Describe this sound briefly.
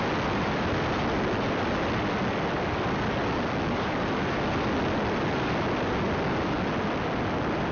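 Multiplex Solius RC glider's electric motor and propeller running under power in a steep climb, heard from the onboard camera as a loud, steady, distorted rushing noise mixed with wind buffeting the microphone.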